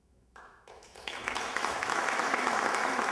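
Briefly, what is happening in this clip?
Audience applauding.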